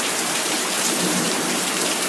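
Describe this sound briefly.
Heavy rain falling steadily during a thunderstorm.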